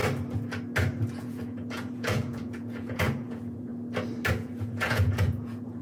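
Broken hotel room door being worked by hand: irregular clicks and knocks from the handle and latch as it sticks and will not open properly.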